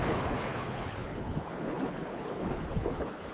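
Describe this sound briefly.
Small waves washing onto a sandy beach, with wind on the microphone.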